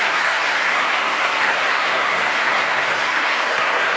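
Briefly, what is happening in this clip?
Sustained applause from a large crowd, loud and steady without a break.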